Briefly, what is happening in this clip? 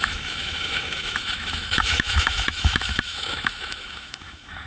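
Skis or snowboard sliding and scraping over packed snow at speed, a steady hiss full of fine crackles, with wind buffeting the GoPro's microphone in low rumbling gusts.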